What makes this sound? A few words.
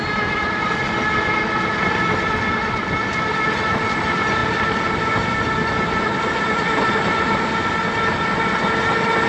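bicycle bell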